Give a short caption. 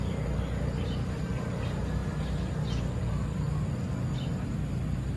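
Outdoor woodland ambience.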